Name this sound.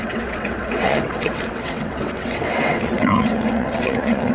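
wild boar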